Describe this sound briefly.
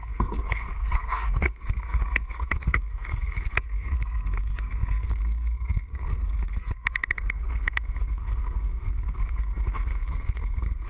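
Wind rumbling on a handlebar-mounted GoPro HD Hero 960 as a mountain bike rides along a rough dirt and gravel track.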